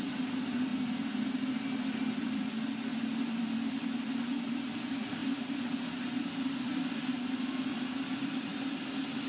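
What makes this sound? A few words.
helicopter engine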